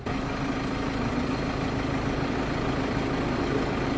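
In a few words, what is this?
machine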